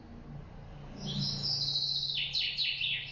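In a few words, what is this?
parakeet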